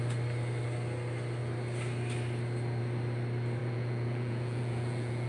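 Steady low mechanical hum of a running machine in a workshop, with a couple of faint light clicks.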